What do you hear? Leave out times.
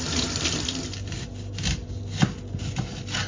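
Onion skin crackling and tearing as it is peeled by hand.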